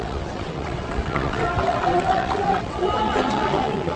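Footballers shouting calls to one another during open play, over a steady low rumble of wind on the microphone.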